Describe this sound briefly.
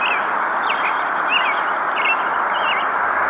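Outdoor ambience of a steady, even hiss.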